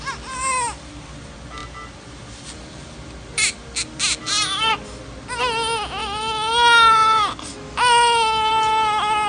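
Newborn baby crying: a short cry about half a second in, a run of short choppy cries around three and a half seconds in, then two long wavering wails, the loudest peaking about six and a half seconds in.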